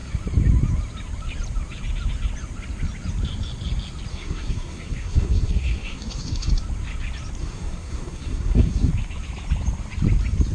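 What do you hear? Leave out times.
Outdoor ambience from a fishing kayak on the water: a low rumbling noise that swells now and then, faint bird calls, and a few sharp clicks and knocks.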